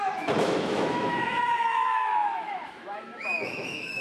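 A heavy thud about half a second in as a wrestler lands from a dive off the top turnbuckle into the ring, followed by the crowd cheering and shouting, with long drawn-out shouts and a high yell near the end.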